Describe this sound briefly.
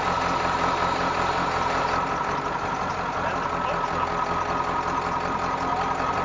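A 1995 Ford Powerstroke 7.3-litre turbo-diesel V8 idling steadily, with a steady high whine over the engine's hum.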